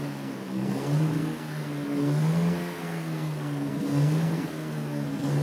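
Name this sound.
car engine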